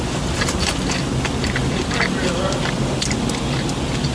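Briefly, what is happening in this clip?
Close-up eating sounds: a person chewing noodles with small wet mouth clicks and smacks, faint, over a low steady hum.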